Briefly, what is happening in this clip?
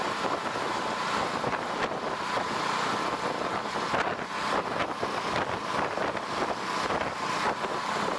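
Strong wind rushing over the microphone and through a fully burning house fire: a loud, steady rush with constant small flickers, over a steady engine hum.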